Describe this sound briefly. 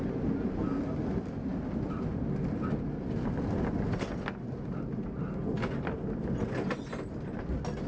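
Lisbon tram 28 heard on board while running along its track: a steady low rumble of wheels and motors with frequent clicks and knocks as the wheels cross rail joints and points.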